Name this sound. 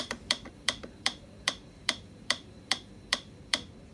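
metronome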